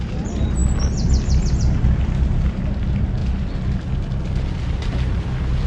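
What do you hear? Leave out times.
Birds chirp over a steady rush of water at a ford.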